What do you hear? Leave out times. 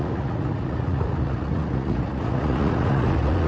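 Underground LHD loader's engine running close by, growing louder and easing off several times as the machine drives and works.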